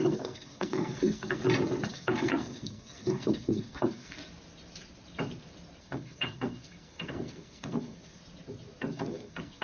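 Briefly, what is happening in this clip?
Stone mortar and pestle pounding and grinding chopped green peppers in quick, dense knocks, thinning out to scattered knocks and clicks.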